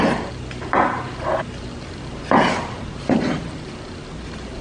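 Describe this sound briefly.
Chef's knife chopping through a beet and striking a wooden cutting board.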